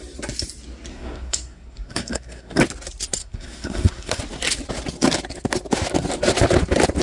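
Product box being opened by hand: irregular clicks, scrapes, tearing and rustling of the packaging, sparse at first and busier from about one and a half seconds in.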